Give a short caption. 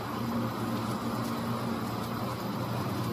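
Pet food production-line machinery running steadily: a low hum with a fan-like whir.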